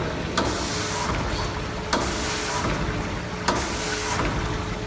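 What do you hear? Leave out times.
Henneken HPI 350 brine injector running on chicken breasts.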